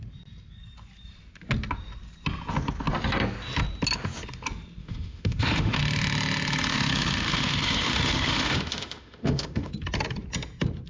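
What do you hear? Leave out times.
Tool and handling noise as a tractor seat's armrest is taken off: scattered clicks and knocks, with several longer bursts of cloth rustling as a jacket brushes against the microphone.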